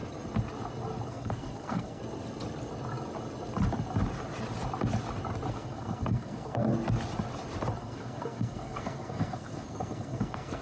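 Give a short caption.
Hand kneading flour-and-cornmeal dumpling dough in a plastic tub: irregular knocks and thuds.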